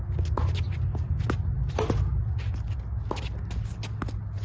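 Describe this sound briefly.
Tennis ball being struck back and forth in a baseline groundstroke rally on a hard court.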